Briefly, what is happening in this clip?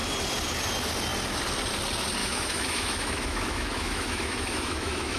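ALCO diesel locomotives (an RS11 and an RS32) running, a steady heavy engine rumble mixed with rail noise.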